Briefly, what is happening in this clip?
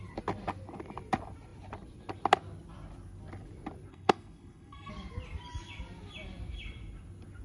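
Hard plastic toy car parts handled and fitted together: a scatter of sharp clicks and taps.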